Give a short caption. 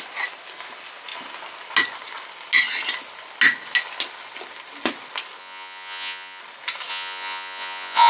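Metal spoon stirring in a metal cooking pot, scraping and clicking against its sides in scattered taps.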